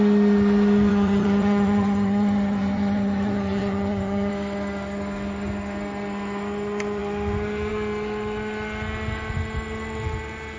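Radio-controlled model airplane's engine droning steadily high overhead at a nearly constant pitch, slowly growing fainter.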